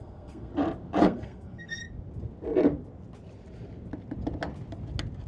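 Semi-truck air brake lines being coupled to a flatbed trailer: the gladhands are handled and locked together in a few short metal knocks and clanks, a brief high squeak, then a run of light clicks near the end.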